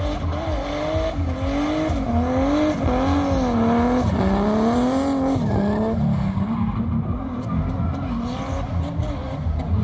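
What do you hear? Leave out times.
Drift car engine revving hard and falling back again and again.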